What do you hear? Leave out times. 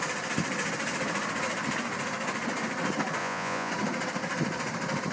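Miniature 7¼-inch gauge steam train running along its track: a steady, rapid mechanical clatter of wheels and running gear.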